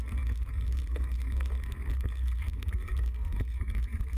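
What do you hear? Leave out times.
Mountain bike riding fast down a dirt and gravel forest trail, recorded on a camera riding with it: heavy wind rumble on the microphone over tyre noise on the loose surface and frequent rattles and knocks from the bike over rough ground.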